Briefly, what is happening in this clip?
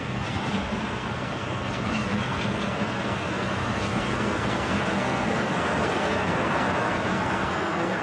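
Passenger train rolling in over curved station pointwork, with a steady rumble and clatter of wheels over rail joints and switches.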